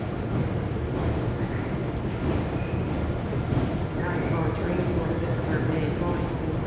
19th street Bart station, downtown Oakland
19th street Bart station, downtown Oakland